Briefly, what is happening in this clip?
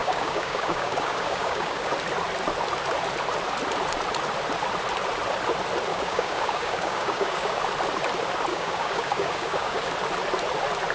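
Steady rain falling on open water, a dense even hiss of countless drops with fine ticks of single drops on top.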